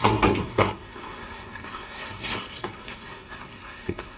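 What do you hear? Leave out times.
Vinegar poured from a plastic gallon jug onto a bird cage's bottom tray, heard as a handful of short splashing bursts.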